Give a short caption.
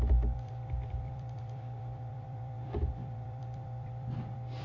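A steady electrical hum with a few steady higher tones in it, with scattered clicks of a computer mouse and keyboard and a few low thumps.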